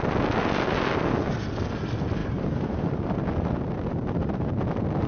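Radio-controlled Jet Provost T5 model jet passing overhead, a loud rushing engine noise that swells to its loudest about half a second in and then holds steadier as the plane banks away. Wind buffets the microphone throughout.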